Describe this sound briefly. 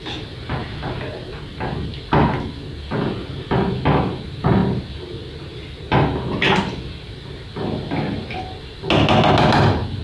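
Wooden spoon knocking and scraping against a small aluminium pot while breaking up and stirring still-frozen cooked beans, in scattered single knocks.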